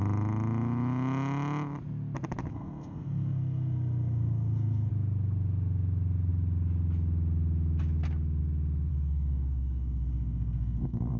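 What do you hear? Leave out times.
Remapped 2004 Subaru Impreza WRX heard at the tailpipe. Its turbocharged flat-four revs up, and each time the throttle is lifted the exhaust pops and crackles in a quick run of sharp bangs.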